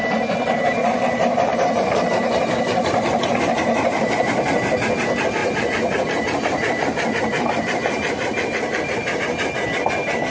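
Narrow-gauge steam train running across a road level crossing, the locomotive and its coaches passing with a steady rumble. The crossing's warning alarm sounds throughout in short alternating high tones.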